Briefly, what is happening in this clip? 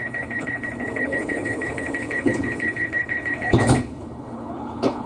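Dutch train door-closing warning.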